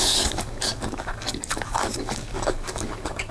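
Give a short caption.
A person eating pasta close to the microphone: steady chewing and biting.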